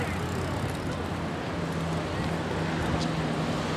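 Steady outdoor rumble of traffic-like noise and moving air, heard from a moving bike, with faint voices of people nearby.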